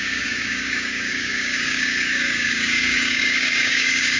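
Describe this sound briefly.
ATV engine running under way, its pitch rising and falling with the throttle.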